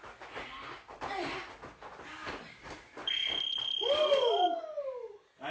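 Gym interval timer sounding one long, high, steady beep about three and a half seconds in, marking the end of a work round. Before it come quick knocks of feet landing on rubber floor tiles. As the beep sounds, a person lets out a loud cry that rises and then falls in pitch.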